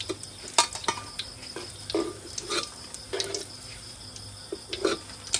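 Metal spatula knocking and scraping against a wok and a ceramic bowl in irregular clicks as fried Thai fish cakes are lifted out of the hot oil, over a faint steady sizzle of frying oil.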